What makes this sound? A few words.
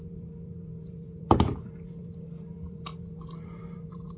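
glass jar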